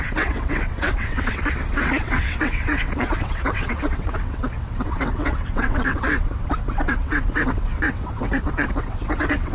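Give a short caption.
A flock of ducks quacking without pause, many short calls overlapping one another.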